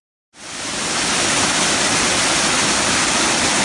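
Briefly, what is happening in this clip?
River water rushing steadily over boulders in a small cascade of white water.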